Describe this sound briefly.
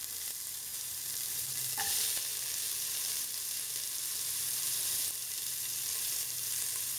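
Sliced onions frying in hot oil in a stainless steel pan, a steady sizzling hiss.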